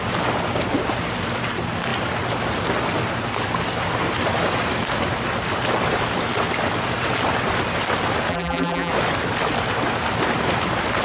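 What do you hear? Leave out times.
Outrigger boat under way: its engine drones steadily while water rushes along the hull and wind buffets the microphone.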